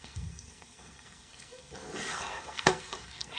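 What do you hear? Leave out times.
A spoon stirring fried fish through thick tomato stew in a pot, giving wet squelching and scraping.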